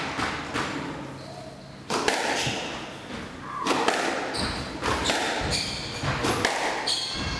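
A squash rally starting about two and a half seconds in: the ball cracks off racquets and thuds against the court walls at an uneven pace, with short high squeaks of shoes on the wooden floor.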